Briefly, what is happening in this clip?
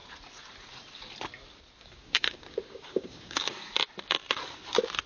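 Sheaths being cut and peeled off a fresh bamboo shoot.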